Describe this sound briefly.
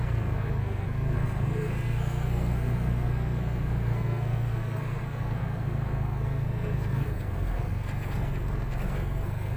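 A car being driven: steady engine and road noise, with the engine note shifting gently and a faint whine that slowly rises and falls.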